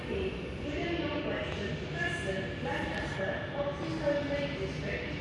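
Background voices talking over the low rumble of a Class 390 Pendolino electric train pulling out of the station.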